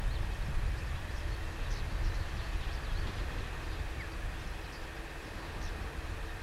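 Outdoor ambience: a low, wavering rumble with a faint steady hum, and scattered short bird chirps.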